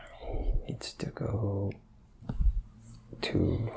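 A man speaking softly and haltingly, close to a whisper, in two or three breathy spurts, with small mouth clicks between them.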